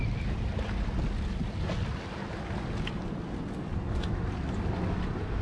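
Wind buffeting the microphone over waves washing against jetty rocks, with a short thump just before the end.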